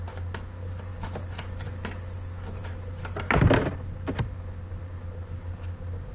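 Tarot cards being shuffled by hand: a run of light flicks and clicks as the cards slide against each other, with one louder, brief rustling burst about three and a half seconds in.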